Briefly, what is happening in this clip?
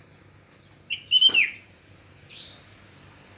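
Nightjars (burung cabak) calling at dusk.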